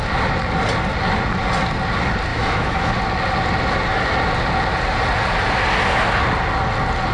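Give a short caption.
Steady wind and road noise of a bicycle ride on a GoPro.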